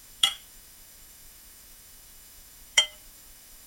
METLImpt Sai Weapon Foley Light, Tap, Gentle
I recorded my Sai to get a variety of metal impacts, tones, rings, clangs and scrapes.
impact, metal, strike